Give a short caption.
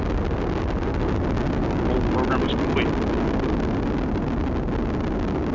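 Steady, low rumbling roar of an Atlas V rocket in powered ascent, driven by its RD-180 main engine and a single solid rocket booster.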